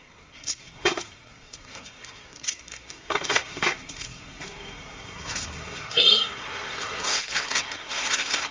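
Irregular sharp metal clinks and clatters, one ringing clearly about six seconds in, over a steady low rumble of traffic.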